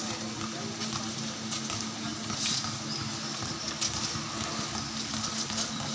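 Basketball game on a concrete court: scattered knocks of the ball and players' feet, with brief high shoe squeaks, over a steady low hum.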